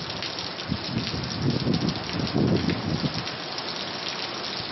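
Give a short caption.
Heavy hurricane rain pouring steadily onto pavement and a roof, with water streaming off the roof edge.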